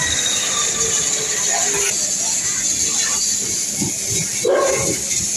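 A dog barks twice near the end, two short sharp barks about a second apart, over a steady high hiss.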